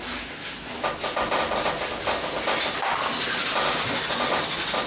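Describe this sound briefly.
A paintbrush drawing with thin ochre oil paint on a textured canvas: the bristles rub and scratch across the weave in short, irregular strokes.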